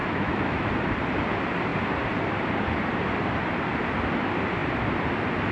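Fast mountain river rushing over a rocky bed: a steady, unbroken rushing hiss.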